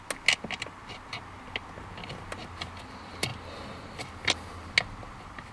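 Scattered sharp clicks and ticks, irregularly spaced, from hands fitting a new plastic accelerator pedal assembly and turning in its top mounting screw.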